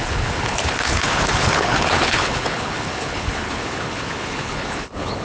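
Steady outdoor hiss with a run of sharp clicks and crackles about a half to two seconds in, and a couple of faint, short rising chirps from a small bird.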